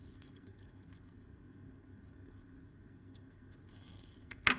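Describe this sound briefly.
Hands working macrame cord while tying knots.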